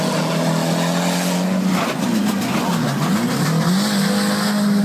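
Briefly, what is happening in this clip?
Stock car engines revving up and down as the cars lap an oval track.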